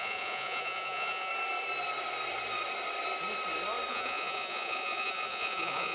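Steady machine noise with a constant high whine made of several steady tones, unchanging throughout.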